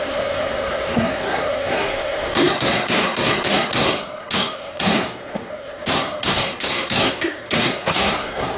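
A hammer striking the steel flange ring of a homemade railway wheel as it is fitted to the wheel disc. A faint steady hum comes first. A little over one and a half seconds in, a quick run of blows starts at about five a second, then slower, spaced blows follow, each ringing briefly.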